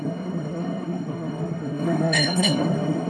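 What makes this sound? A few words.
cutlery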